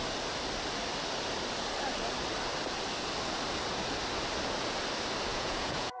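Forest ambience: a steady hiss with a high-pitched insect chorus that swells and fades about once a second. The sound drops out for a split second near the end.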